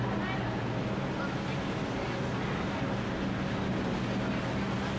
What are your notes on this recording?
Recording in a common space of shoppers, there are still buses, much fewer people walking in the space, and essential shops closing for the evening. This is five days after the new Lockdown 2 in Belfast started.